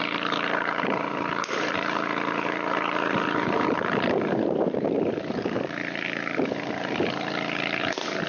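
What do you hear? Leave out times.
Go-Devil long-tail mud motor with twin exhaust running at speed, a steady droning engine note. The note fades as the boat heads off.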